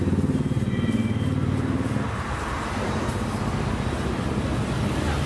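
Motor traffic on the road, a steady low engine rumble.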